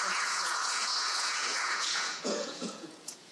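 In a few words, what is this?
applause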